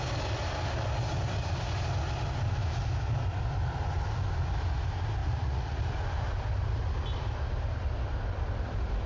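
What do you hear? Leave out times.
Jet airliner's engines running loud, with a deep steady roar.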